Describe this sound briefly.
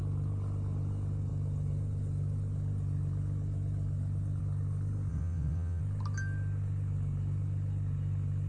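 2020 Toyota Supra A90's turbocharged 3.0-litre inline-six idling right after a cold start, through a 4-inch single-exit stainless-steel exhaust, a loud, steady, deep drone.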